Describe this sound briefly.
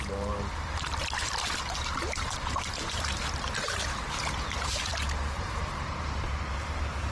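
Stream water running and trickling steadily over a low rumble.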